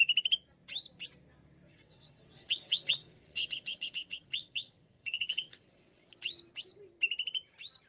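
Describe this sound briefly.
Caged male greater green leafbird (cucak ijo) singing: short, clear, upslurred whistled notes in quick groups of two to four, repeated with brief pauses.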